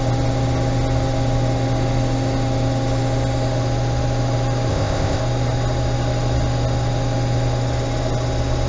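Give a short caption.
Electric potter's wheel motor running with a steady hum, unchanging in pitch.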